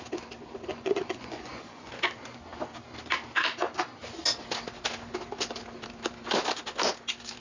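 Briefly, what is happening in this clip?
Hand tools and metal parts clicking, clinking and knocking as the aluminium coolant plate of an electric-car battery pack is unbolted and handled: scattered sharp taps, a few louder knocks, over a steady low hum.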